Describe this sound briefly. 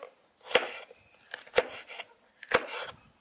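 Kitchen knife slicing through fresh vegetables, green bell pepper among them, on a wooden cutting board.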